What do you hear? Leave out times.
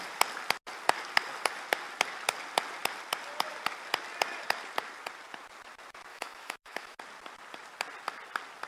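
A large assembly applauding.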